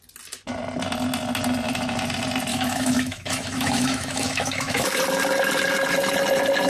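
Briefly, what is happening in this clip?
Plastic packaging crinkling, with one sharp click.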